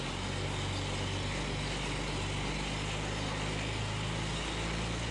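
Diesel engine idling steadily, a constant low drone.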